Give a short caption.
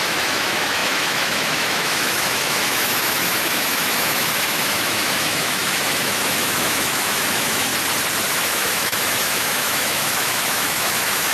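Fast mountain river rushing over rocks in white-water rapids, a steady, unbroken water noise.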